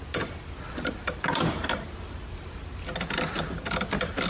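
Ratchet wrench clicking as the clutch master cylinder is tightened against the firewall: a few separate clicks and metal knocks at first, then a quick run of clicks over the last second and a half.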